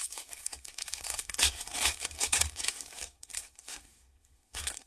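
Plastic wrapper of a trading card pack crinkling and tearing as it is opened by hand, dense crackles for about three and a half seconds, then quieter with one last short rustle near the end.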